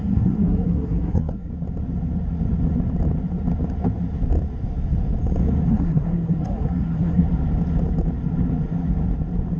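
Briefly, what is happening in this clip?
Wind rushing over a bike-mounted camera's microphone and tyre noise on asphalt as a road bike rides at speed, with a steady low hum underneath and a few brief dips in level.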